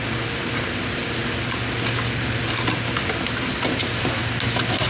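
Scattered small plastic clicks and taps from fingers handling the bill validator's belt, guide wheel and axle parts, the loudest about five seconds in, over a steady low hum.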